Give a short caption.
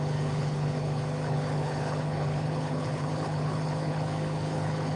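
Yamaha MT-10's crossplane inline-four engine with an Akrapovic exhaust, ridden at steady revs.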